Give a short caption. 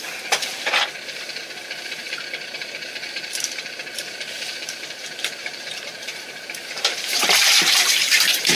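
Irregular metallic clinks and rattles over the steady hum of a boat engine.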